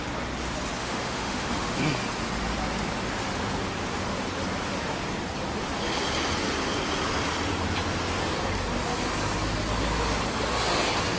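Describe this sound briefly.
Busy city street traffic: car engines running and passing with a steady low rumble, under the faint murmur of pedestrians.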